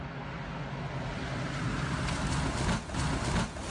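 Twin-engine propeller plane coming in low, its engine and propeller noise swelling as it rushes past close by, with several loud thumps in the last second and a half as it touches down hard.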